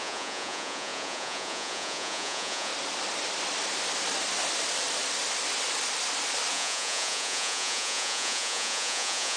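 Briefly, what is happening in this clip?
Small waterfall on a rocky mountain stream, with water pouring over boulders and splashing into a pool in a steady, hissing rush.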